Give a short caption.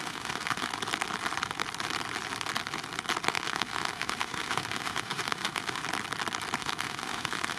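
Steady rain, a dense even hiss with fine crackling drops; no engine or propeller sound stands out above it.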